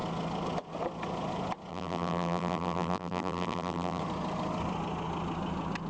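Land Rover Series III engine idling steadily, a low even drone.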